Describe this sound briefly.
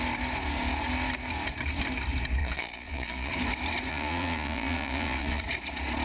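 A desert race truck's engine running hard at speed, heard onboard, its pitch repeatedly rising and falling with the throttle. Under it sits a heavy, constant low rumble.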